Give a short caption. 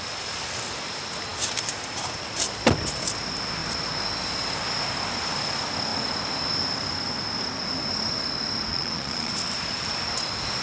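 Night insects trilling in one unbroken high tone over a steady background hiss.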